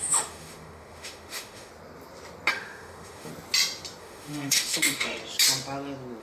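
Table knife and fork clinking and scraping against a dinner plate while cutting meat: several sharp clinks spread out, one ringing briefly.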